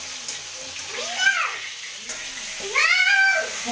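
A cat meowing twice, each meow drawn out and rising then falling in pitch, the second longer and louder, over a steady hiss of food frying in a wok.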